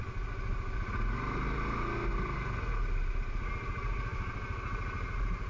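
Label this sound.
ATV engine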